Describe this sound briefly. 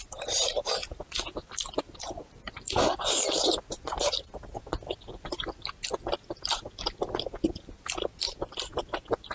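Close-miked chewing of food, a dense run of sharp mouth clicks.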